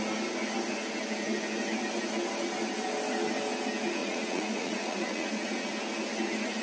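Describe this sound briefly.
Metal lathe turning a metal bar: a steady whine of motor and gearing with the hiss of the cut.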